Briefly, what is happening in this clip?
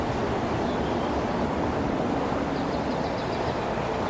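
Steady noise of heavy road traffic.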